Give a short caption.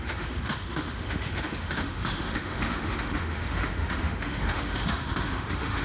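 Steel wheels of empty military flatcars clacking over bolted rail joints as the freight train rolls past, a running series of sharp clicks over a steady low rumble.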